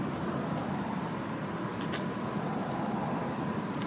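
Low, steady background noise with a faint steady tone, and one light click about two seconds in.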